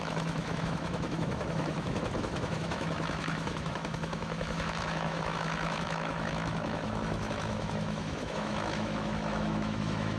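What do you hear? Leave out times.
Firefighting helicopter flying close by, its rotor blades chopping rapidly and loudly.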